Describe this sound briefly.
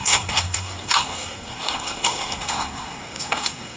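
Light, irregular clicks and taps of small parts being handled as a circuit breaker's retaining nut is worked onto its threaded end through a mini lathe's thin plastic control box cover.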